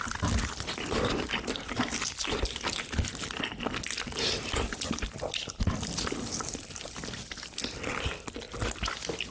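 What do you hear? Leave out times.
Close-miked chewing of braised kimchi: wet mouth sounds with dense, irregular clicks and crunches.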